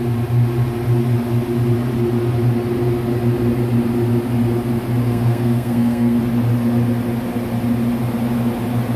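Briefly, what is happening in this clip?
Steady low mechanical hum of running workshop machinery, a drone with a few held pitched tones that does not change.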